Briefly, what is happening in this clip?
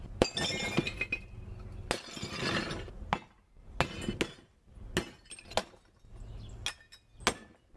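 Sledgehammer smashing a porcelain toilet on plywood.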